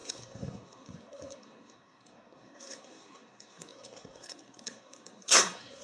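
Scissors cutting into a taped cardboard parcel box: small rustles and clicks of the packaging being handled, then two loud, short ripping sounds near the end as the blades cut through the tape and cardboard.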